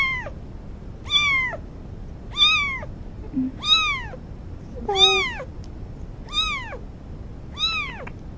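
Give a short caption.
A kitten gives one thin, high mew that falls in pitch.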